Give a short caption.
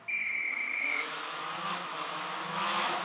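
Rally car engines revving hard at full throttle, the pitch rising and falling with the gear changes.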